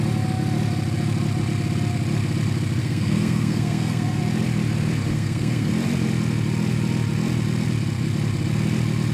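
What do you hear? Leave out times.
Yamaha Vega ZR's four-stroke single, swapped to a Mio cylinder of 200cc, running steadily just after being kick-started. It is being test-run to check that the engine is still sound after long storage.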